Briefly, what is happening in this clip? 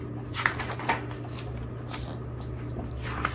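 Pages of a paperback picture book being turned.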